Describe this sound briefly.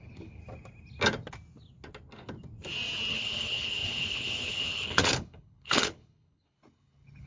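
Milwaukee Fuel cordless impact wrench tightening the sway bar link nut: a quiet whine early on.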